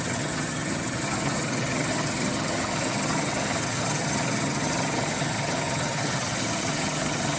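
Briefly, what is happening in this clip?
Singer 319 sewing machine running steadily at speed, its needle stitching continuously through a quilt for free-motion stipple quilting, with the stitch length at zero and a darning foot fitted.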